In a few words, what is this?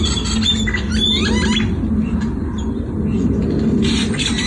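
birds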